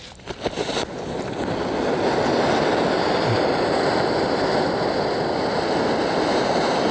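Standard 'Magic Tree' fountain firework (anar) spraying sparks with a steady rushing hiss. It catches about half a second in with a couple of sharp cracks, then builds up over the next two seconds.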